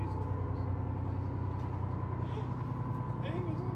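A tour boat's engine running with a steady low drone and a thin, steady whine above it, heard on deck.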